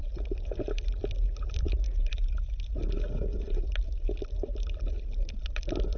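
Water bubbling and gurgling: irregular small pops and clicks over a steady low rumble.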